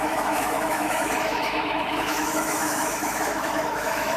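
Grass chopper driven by a 6.5 hp petrol engine, running steadily at speed, its six-blade cutter chopping fodder grass fed into the hopper.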